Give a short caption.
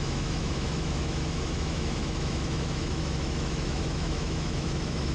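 Helicopter in flight: loud, steady engine and rotor noise with several fixed tones in it, unchanging throughout.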